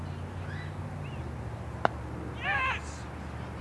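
Cricket bat striking the ball: one sharp crack about halfway through, followed about half a second later by a short high-pitched shout.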